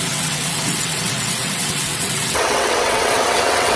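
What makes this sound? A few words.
running water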